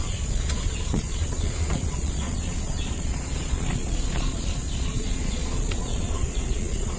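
Steady outdoor background noise: an even high hiss over a low rumble, with a faint click about a second in.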